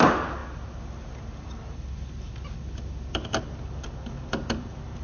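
A single sharp clack with a short ring just after the start, then a few faint clicks of hands working a small circuit board loose from a metal gauge panel's mounting studs, over a low steady hum.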